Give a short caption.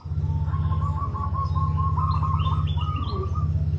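Several zebra doves (perkutut) cooing in repeated, overlapping bouts of quick staccato coo notes.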